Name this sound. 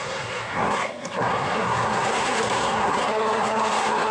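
hand blender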